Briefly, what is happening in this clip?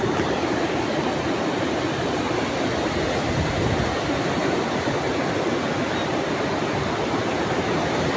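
Steady rushing noise of seaside wind and surf.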